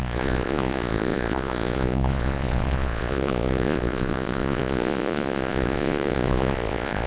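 Wind buffeting the microphone for about a second, then the steady rush of a fast, swollen river below, with a few faint clicks of footsteps on rock.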